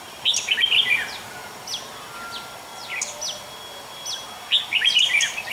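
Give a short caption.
Red-whiskered bulbuls singing.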